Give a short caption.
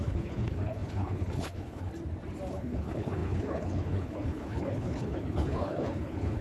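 Busy city street: a steady low rumble of traffic with passersby talking.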